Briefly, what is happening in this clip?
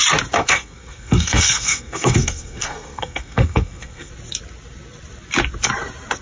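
Scattered light taps and clicks of a clear acrylic stamp block being pressed onto, lifted off and set down on a paper envelope on a cutting mat, with a brief shuffle of paper being shifted.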